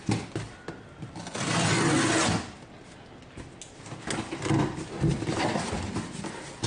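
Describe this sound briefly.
Cardboard shipping box being opened by hand: irregular scraping, rustling and tearing of cardboard and tape, with a few knocks.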